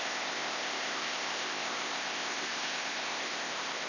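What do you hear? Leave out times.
Steady, loud rush of a small waterfall, stream water cascading down a rock slab.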